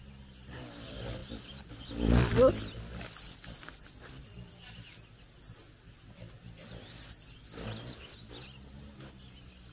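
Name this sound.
hummingbird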